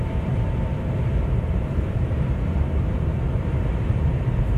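Cabin noise inside the Shanghai maglev train accelerating through about 280 km/h: a steady low rumble with faint steady tones above it.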